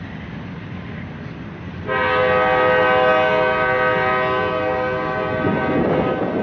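Freight train's hopper cars rolling past with a steady rumble. About one and a half seconds in, a diesel locomotive's multi-chime air horn starts abruptly and is held as one long blast.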